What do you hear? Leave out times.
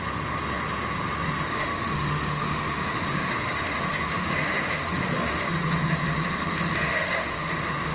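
Metal lathe switched on and running steadily with a constant whine, a freshly sharpened twist drill in the tailstock chuck cutting into a spinning steel bar. The drill is cutting evenly, taking equal turnings off both sides.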